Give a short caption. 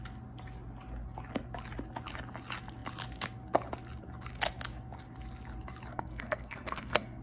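Husky biting and chewing crisp napa cabbage leaves taken from a hand: irregular crunches throughout.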